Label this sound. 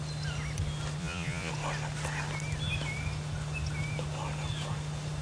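wild turkey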